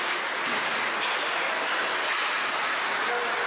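Steady din of an ice hockey game in a rink: skates scraping and carving the ice and sticks on the puck, with a few faint shouts mixed in.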